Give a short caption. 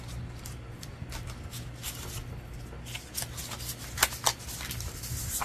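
Handmade paper oracle cards being handled and sorted by hand: irregular light clicks, taps and slides of card against card, over a steady low hum.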